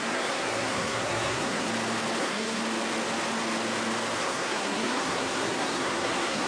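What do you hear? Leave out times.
R160 subway train running alongside the platform.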